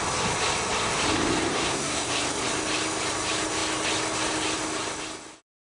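Harsh rasping of a tool working on wood, with a faint scrape repeating about three times a second and a steady hum joining about one and a half seconds in. It cuts off abruptly near the end.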